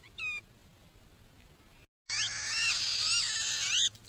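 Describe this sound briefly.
Sooty-headed bulbul nestlings begging.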